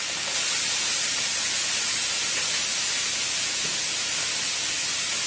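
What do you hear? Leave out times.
Shrimp sizzling steadily as they fry in hot oil.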